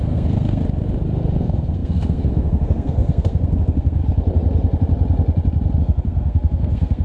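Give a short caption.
Yamaha Raptor 700R ATV's single-cylinder four-stroke engine running under load on a dirt trail, revs rising and falling as it rides.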